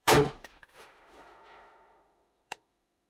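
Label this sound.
rifle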